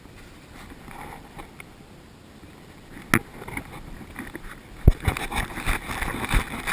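Two sharp knocks on a dog-worn camera, about two seconds apart, the second louder, followed by soft rustling of fur and movement against the microphone.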